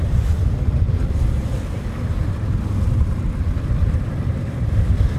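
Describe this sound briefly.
Wind buffeting the microphone over the steady low rumble of a boat running at trolling speed, with the wash of its wake.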